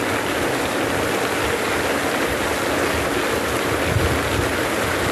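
Pond aerator churning and splashing water in a steady rush.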